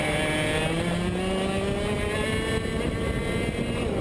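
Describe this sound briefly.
Onboard sound of a BMB KF2 125 cc single-cylinder two-stroke kart engine at racing speed.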